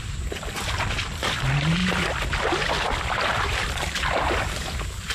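Dry grass and stubble rustling and crackling as a person pushes through it and handles a bundle of stick snares, with a brief low hum from a man's voice about two seconds in.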